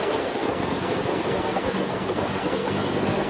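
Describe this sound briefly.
Heavy diesel engine running on the road, its pitch shifting as the throttle changes.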